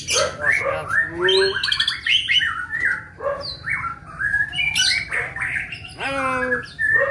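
Common hill myna calling in a rapid, varied string of whistles, squawks and chatter. It opens with quick clicks, moves into whistles that glide up and down, and ends with a harsh buzzy call.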